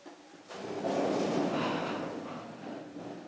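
A roomful of people pushing back wooden chairs and getting to their feet together. The noisy shuffle and scrape starts about half a second in, swells, then fades.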